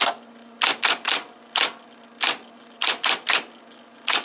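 Typewriter keystrokes: sharp single clacks in uneven clusters of two to four, about sixteen in all, with short pauses between clusters.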